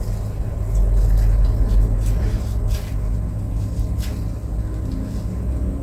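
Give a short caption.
Meatball paste being squeezed by hand and a metal spoon lightly clicking against a steel pot as raw meatballs are slipped into the water, a few faint clicks over a steady low hum.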